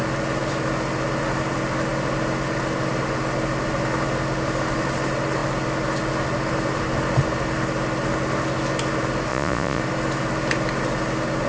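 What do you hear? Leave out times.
A steady low machine hum.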